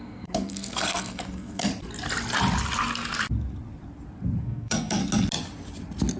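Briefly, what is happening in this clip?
Juices and tea poured one after another over ice cubes into a plastic shaker cup, with sharp clicks from a bottle cap being opened and containers being handled between pours.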